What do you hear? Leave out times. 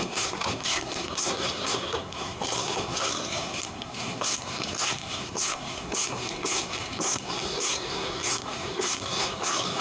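Hand ratchet wrench clicking as a nut is turned on a trailer-hitch crossbar bolt.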